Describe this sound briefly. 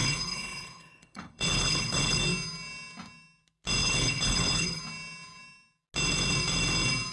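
Old candlestick telephone's bell ringing.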